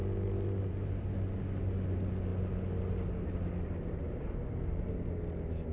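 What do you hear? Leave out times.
Motorcycle engine running under load on the move, its note climbing steadily with throttle.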